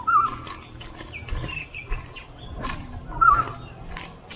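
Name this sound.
bird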